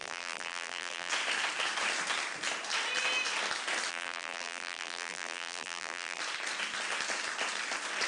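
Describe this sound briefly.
Audience applauding steadily: dense clapping from many hands that goes on without a break.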